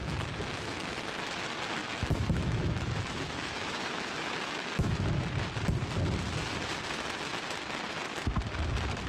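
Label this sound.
fireworks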